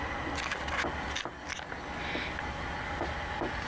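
Pencil drawing on a sheet of paper over a hard tabletop: irregular light taps and short scratchy strokes, a dozen or so in four seconds.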